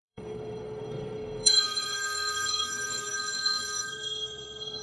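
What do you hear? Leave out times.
iPhone ringing with a bell-like ringtone.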